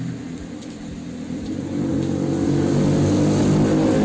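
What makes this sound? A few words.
vehicle engine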